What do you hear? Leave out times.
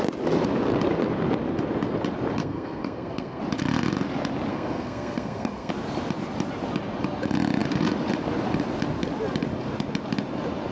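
Fireworks display: a dense, continuous run of crackling and popping from launches and bursts.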